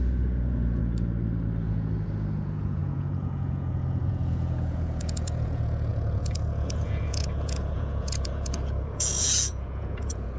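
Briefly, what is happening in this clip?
Low, steady hum of a motor.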